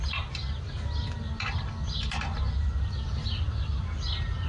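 Small birds chirping faintly over a steady low rumble, with a few sharp clicks from satellite dish bracket parts and screws being handled; the sharpest click comes a little past two seconds in.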